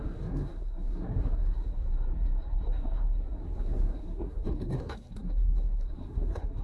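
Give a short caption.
Car driving along a rough, unpaved riverbed track: a steady low road rumble with frequent rattles and knocks as it goes over bumps.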